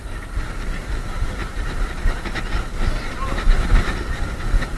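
Wind buffeting the microphone and the low rumble of a Xiaomi M365 electric scooter rolling over tarmac, uneven and continuous, with a faint steady whine above it.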